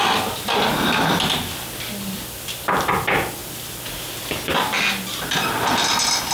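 Rolling office chair being sat in and shifted, with rustling and clatter and three sharp knocks a little after two and a half seconds in.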